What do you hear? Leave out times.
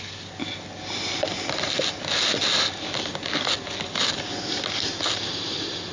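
Close handling noise.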